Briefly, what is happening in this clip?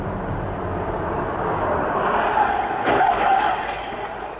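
Dashcam recordings of road crashes.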